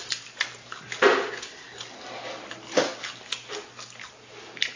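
Eating fried chicken wings: wet chewing and lip smacks, with sharp clicks as meat is pulled from the bones. The loudest wet bursts come just over a second in and about three seconds in.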